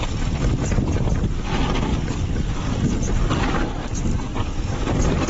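Mountain bike riding fast down a rocky gravel trail: tyres crunching over loose stones and the bike clattering over the bumps, with a steady rush of wind over the microphone.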